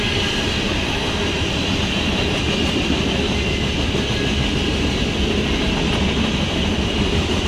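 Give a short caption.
Mixed freight cars of a Norfolk Southern manifest train rolling past, their steel wheels running steadily over the rails at an even level.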